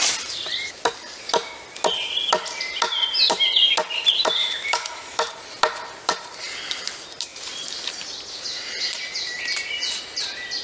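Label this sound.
axe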